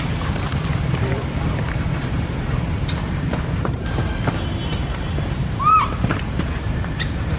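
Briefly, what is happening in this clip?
Baby macaque crying.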